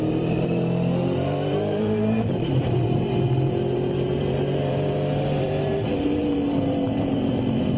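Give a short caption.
V8 Supercar's V8 engine being driven hard at racing speed. Its note climbs and falls again and again as it accelerates, shifts and slows.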